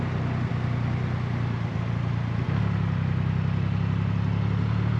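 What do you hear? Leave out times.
Triumph Rocket 3 R's 2.5-litre inline-three engine pulling through the gears while being ridden. The revs rise steadily.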